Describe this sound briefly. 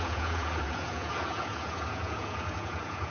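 Torpedo 4506 tractor's diesel engine running with a steady low drone, heard from inside the cab as it drives along.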